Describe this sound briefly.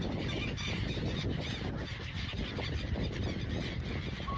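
A large flock of gulls calling continuously, many overlapping cries at once, over a steady low rumble.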